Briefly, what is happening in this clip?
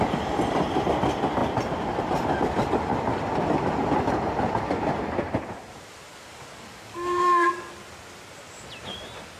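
Narrow-gauge steam locomotive.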